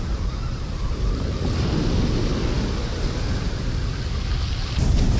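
Small waves breaking and washing up a shingle beach, with wind buffeting the microphone as a low rumble. About four and a half seconds in, the noise jumps louder.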